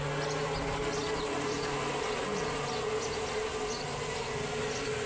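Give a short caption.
A dense cluster of honeybees from a freshly captured swarm, newly housed in a box hive, buzzing close up: a steady low hum with faint light ticks scattered through it.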